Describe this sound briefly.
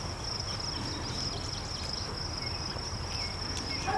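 Crickets trilling in a steady, high-pitched chorus, with scattered faint rustles and clicks from a dog pushing through tall brush.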